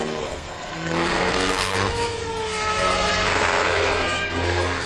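SAB Goblin 500 electric RC helicopter in flight: the whine of its motor and spinning rotor blades, rising and falling in pitch as it manoeuvres, briefly dipping under a second in and swelling again around two seconds in.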